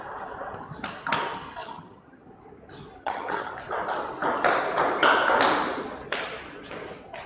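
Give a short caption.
Table tennis ball being hit by rubber paddles and bouncing on the table in a rally: a run of quick, sharp pocks in two clusters, with a short ring after each.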